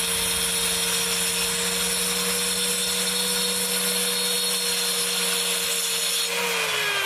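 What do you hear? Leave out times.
Stanley handheld circular saw running at a steady pitch as its blade cuts through plywood.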